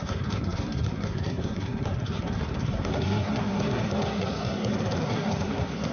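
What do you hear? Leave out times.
1954 BSA D1 Bantam's small single-cylinder two-stroke engine running at idle with rapid, even firing.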